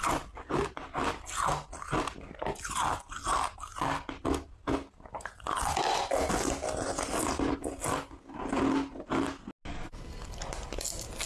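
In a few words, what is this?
ice eating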